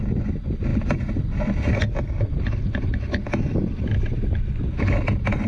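Small aluminum johnboat under way: a steady low rumble of water and wind on the microphone, broken by irregular sharp knocks and clicks.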